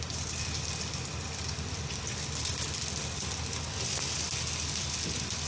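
Hot oil sizzling and crackling in a nonstick frying pan as pieces of kothimbir vadi (coriander and gram-flour cakes) are laid in to shallow-fry: a steady hiss with many small crackles, getting brighter about half a second in.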